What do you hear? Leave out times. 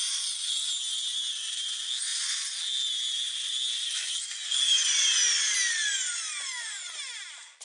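Handheld electric circular saw ripping lengthwise through a wooden board, the motor's whine wavering under load.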